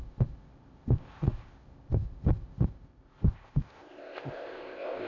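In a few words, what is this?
drumbeat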